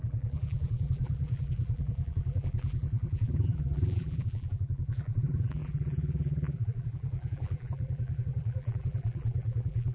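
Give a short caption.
Polaris RZR XP1000's parallel-twin engine running near idle with a low, even pulsing beat as the UTV crawls over rock.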